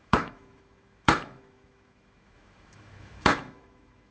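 Three sharp knocks of hard hammer-drill gearbox parts being handled and set down on a wooden workbench, the first two about a second apart and the third about two seconds later.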